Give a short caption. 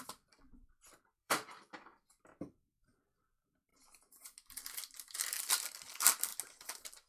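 Plastic wrapper of a trading-card pack crinkling and tearing as it is pulled open and handled, in two spells of dense crackling, with cards being handled between them.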